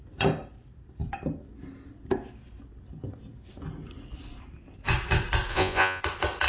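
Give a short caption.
Metal clinks and knocks as a grease-packed roller bearing is handled and fitted into the mower deck.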